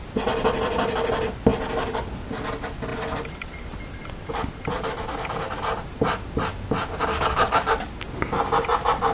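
Sharpie permanent marker scratching across paper in a run of short, irregular strokes as it fills in solid black shadow, the strokes growing louder and quicker in the last few seconds.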